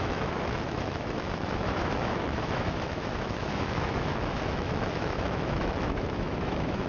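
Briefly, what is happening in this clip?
Heavy wind noise buffeting the microphone of a camera on a Yamaha R1 sport bike at road speed, with the bike's inline-four engine running underneath.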